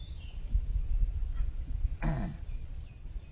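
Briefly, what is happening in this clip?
Rural outdoor ambience: a steady high insect buzz over a low rumble, with bird calls.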